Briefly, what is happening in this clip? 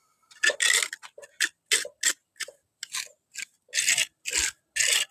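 A small trowel scraping and pressing cement grout into a crack in a concrete floor, in short irregular strokes with a few brief pauses.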